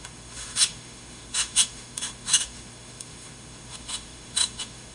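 Knife blade scraping excess hardened nail polish off the engraved lettering of a Glock pistol slide, in about ten short, sharp scratching strokes.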